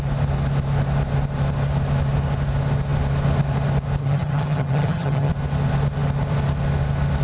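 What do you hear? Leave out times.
Rider MD-3 microlight's piston engine and propeller running steadily in flight, heard from inside the cockpit as a loud, constant low hum over a noisy rush.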